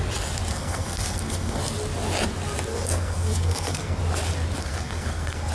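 Soft rustling and a few light clicks of a disposable diaper and a cotton romper being handled and adjusted, over a steady low hum.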